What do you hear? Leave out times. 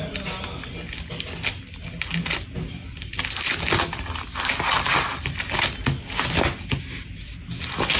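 Paper sticker sheets rustling and crinkling as they are shuffled and handled, with a few short sharp crackles scattered through.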